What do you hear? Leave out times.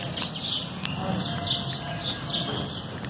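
Birds chirping repeatedly in short calls.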